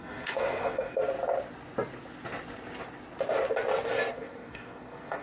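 Metal cooking pot knocking and clattering as it is handled over the stove, in several short bursts of rattles and scrapes.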